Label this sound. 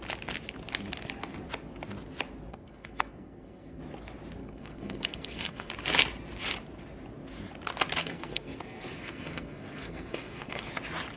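plastic wrapper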